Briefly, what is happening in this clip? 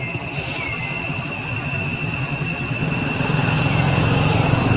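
Steady high pitched drone of insects, cicadas or crickets, holding several unchanging tones, with faint short chirps repeating.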